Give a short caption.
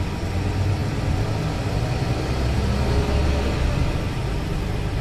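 Mercedes-Benz Citaro C2 LE city bus's Euro 6 diesel engine and Voith automatic gearbox running as the bus drives, heard from inside the passenger cabin, with a few louder swells along the way.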